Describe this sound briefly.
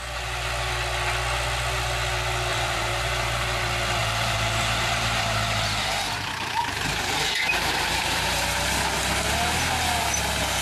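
Kubota L5018 tractor's diesel engine running steadily under load as it pulls a disc plough through dry field soil.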